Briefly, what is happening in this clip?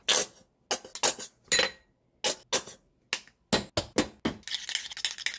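Quick kitchen knocks and clicks.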